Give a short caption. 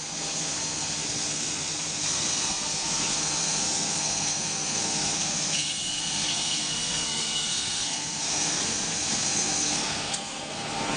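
HOMAG Optimat BOF CNC woodworking machining center running and machining wood.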